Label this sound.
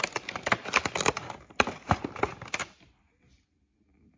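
plastic packaging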